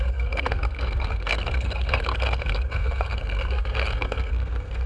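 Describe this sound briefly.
Dirt-track race car's engine running hard, heard from inside the stripped cockpit: a loud, heavy low rumble whose note rises and falls, with frequent knocks and rattles throughout.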